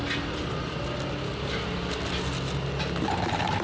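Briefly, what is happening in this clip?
Small engine running steadily close by.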